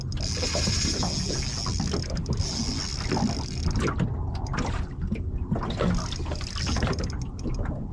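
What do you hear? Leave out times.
Water slapping and knocking against a small aluminium boat's hull, with the whirr of a spinning reel being wound in spurts, pausing now and then, as a hooked fish is played in.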